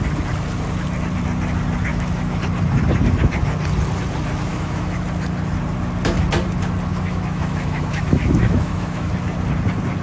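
Boat engine idling with a steady hum, with a few short calls from seabirds sitting on the water around the boat.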